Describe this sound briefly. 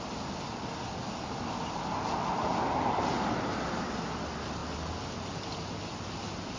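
Water gushing from a sheared fire hydrant, a loud, even rush.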